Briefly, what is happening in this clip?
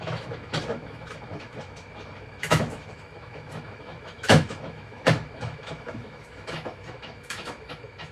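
Scattered clicks and a few sharp knocks of crafting tools and materials being handled away from the microphone, over a faint steady hum.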